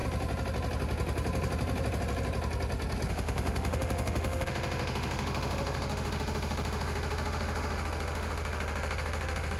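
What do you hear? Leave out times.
Escort Steeltrac 15 mini tractor's diesel engine chugging under load with a rapid, even exhaust beat as it pulls a chisel plow through dry soil.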